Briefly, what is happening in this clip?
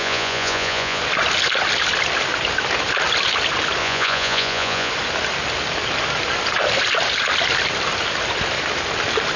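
Shallow stream water running steadily.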